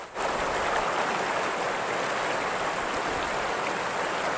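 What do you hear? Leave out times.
Shallow river rushing over stones in rapids.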